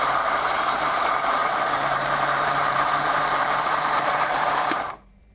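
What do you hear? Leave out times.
Electric blender running loud and steady as it grinds chopped onions into a paste.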